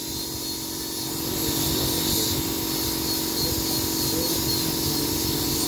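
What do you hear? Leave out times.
High-speed dental handpiece (dentist's drill) running with a steady high whine while cutting an upper front tooth, likely shaping it for a porcelain cap.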